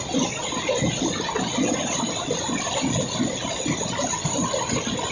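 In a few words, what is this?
waterfall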